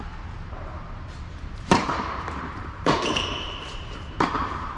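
Tennis rally on an indoor court: a tennis ball struck by Yonex rackets and bouncing, three sharp echoing hits about a second apart, the first the loudest. A short high squeak sounds between the second and third hit.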